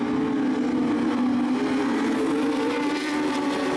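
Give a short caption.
A pack of 2000cc autocross sprint cars with their engines running together, revving and racing on a dirt track.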